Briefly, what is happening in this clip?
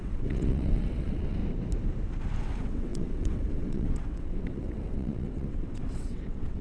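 Wind rushing over an action camera's microphone in paraglider flight: a steady, loud low rumble of buffeting airflow.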